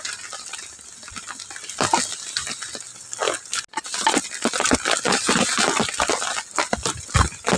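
Pestle pounding and grinding chili sauce in a clay mortar: a few sharp knocks about one and a half seconds in, then a quick run of repeated knocks and crunching from about halfway through.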